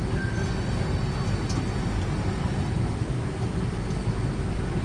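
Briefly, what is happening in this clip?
Steady low rumble inside an Alstom C830 driverless metro train cabin at a station platform, with a few faint thin tones coming and going.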